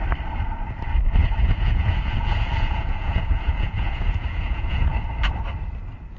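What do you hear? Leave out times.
Wind rumbling on the microphone over a steady distant engine hum.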